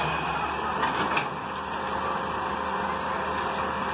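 Hitachi EX200-1 excavator's diesel engine running steadily, with a few faint knocks between one and two seconds in.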